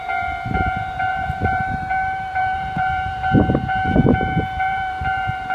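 Railway level-crossing warning bell ringing, an even repeating ding about twice a second, the signal that a train is approaching. A few brief low rumbles come and go, the loudest about three and a half seconds in.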